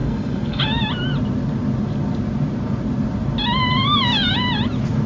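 Two high, wavering cries from a miniature schnauzer: a short one about half a second in and a longer one near the middle, the pitch bending up and down.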